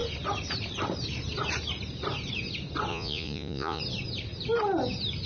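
Chicken-like fowl calls: clucking among many short, high, falling chirps, with a longer falling call about five seconds in.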